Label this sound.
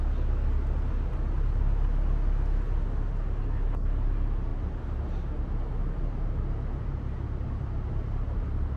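boat engine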